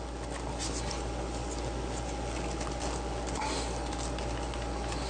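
Light plastic handling noise from a cheap LED camping lantern being pried apart by hand: a few faint clicks and rubs of its clear plastic housing, over a steady background hum.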